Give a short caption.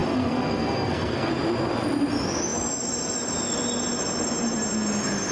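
London Underground 1995 Stock train running into the platform and slowing to a stop, with loud wheel-on-rail rumble.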